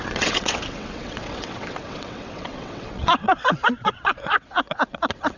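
Paper wrapper rustling briefly as a lamington is opened. Then, from about three seconds in, a quick run of short bursts of laughter.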